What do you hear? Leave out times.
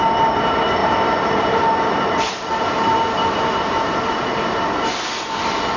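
DB Cargo Class 66 diesel locomotive hauling a freight train of wagons through the station, with a steady running noise of wheels on the rails and several steady high tones on top.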